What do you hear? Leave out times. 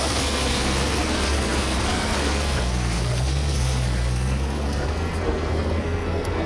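All-terrain vehicle's engine running while driving, a steady low drone that shifts in pitch a few times.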